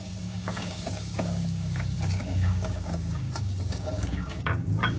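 Wooden spatula stirring sugar into melted butter in an aluminium saucepan, scraping and knocking irregularly against the pan, with the butter sizzling underneath.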